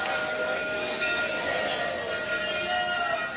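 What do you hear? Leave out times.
Temple bells ringing steadily during the morning aarti, a continuous ringing with several held tones.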